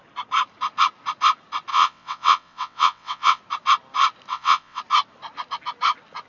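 Male Egyptian goose giving its alarm call: a fast, even series of short calls, about four a second, which stops near the end.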